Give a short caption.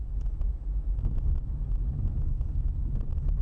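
Car driving, heard from a dashcam inside the cabin: a steady deep rumble of road and engine.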